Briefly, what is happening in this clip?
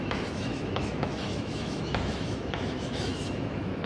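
Chalk writing on a blackboard: scratchy strokes with sharp ticks as the chalk taps and drags across the board.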